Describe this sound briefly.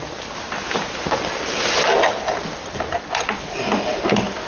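Cordless drill-driver running in several short bursts to back out the fasteners holding a snowmobile hood.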